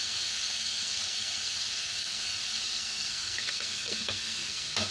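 Chopped vegetables and onions sizzling steadily as they fry in oil in a metal pan. A few light clicks come near the end, with one sharper knock about four and a half seconds in.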